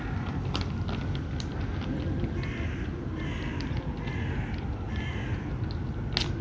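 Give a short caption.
Stray cats eating wet food.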